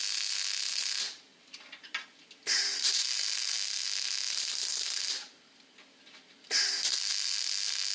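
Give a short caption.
MIG welder laying short weld runs on a steel outrigger and chassis.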